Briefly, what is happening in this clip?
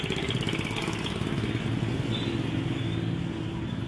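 Motorcycle engine running steadily, a continuous low pulsing putter.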